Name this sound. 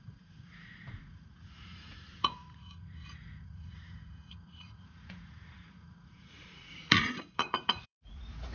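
motor mount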